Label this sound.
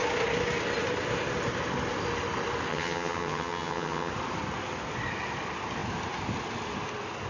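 truck engine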